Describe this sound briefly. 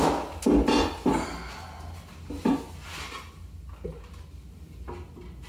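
Several sharp knocks and clatters from a hammer and wooden pieces being handled and set down.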